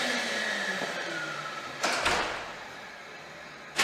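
Wall-mounted automatic hand dryer spinning down after shutting off: the blowing fades and the motor's pitch falls. About halfway through there is a short bang. Near the end the dryer starts again with a sudden rush of air as a hand goes under it.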